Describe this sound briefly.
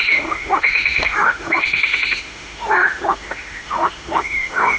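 A chorus of frogs croaking among the reeds: many overlapping short calls and quick runs of pulsed croaks, rising and falling in activity without stopping.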